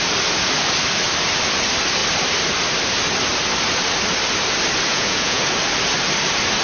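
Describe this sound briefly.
Loud, steady rush of a mountain stream's whitewater tumbling over rocks, close to the microphone.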